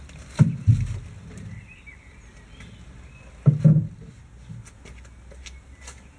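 Wooden pirogue hull knocking as it is shifted on a skateboard: two pairs of dull, hollow thumps, the first about half a second in and the second near four seconds. Birds chirp faintly in the background.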